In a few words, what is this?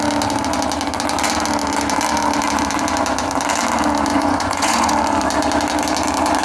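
snowmobile engine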